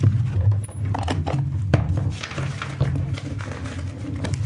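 Office noises: a string of sharp clicks and knocks with a stretch of rustling about two seconds in, over a low steady machine hum.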